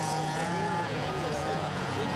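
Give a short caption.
Several small hatchback race cars' engines revving hard on a dirt track, their pitches rising and falling over one another as the drivers accelerate and lift through the corners.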